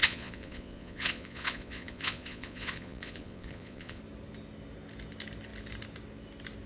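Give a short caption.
Plastic 3x3 Rubik's Cube being turned by hand.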